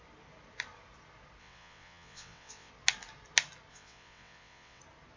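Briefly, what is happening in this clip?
Scattered sharp plastic clicks as teeth and fingers pry at a small, stubbornly sealed eyeshadow compact.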